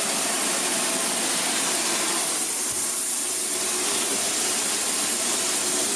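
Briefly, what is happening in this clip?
Spray polyurethane foam insulation gun hissing steadily as foam is sprayed onto the roof deck, over a steady machine hum.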